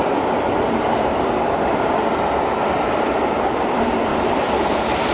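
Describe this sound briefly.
The noise of a train dies away.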